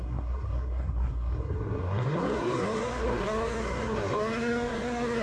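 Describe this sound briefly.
Pontiac G8 race car's engine idling with a low rumble.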